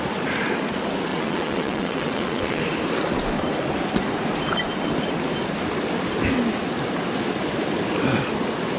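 Shallow rocky mountain stream running steadily over stones.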